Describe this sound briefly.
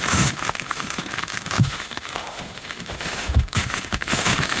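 Clear plastic wrapping crinkling and rustling as a shipping package is handled and opened, with a few sharp knocks.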